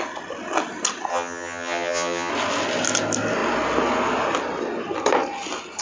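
Close-miked eating sounds of shrimp being peeled and chewed: small wet clicks and smacks, a steadier stretch of chewing in the middle, and one sharp click a little after five seconds in.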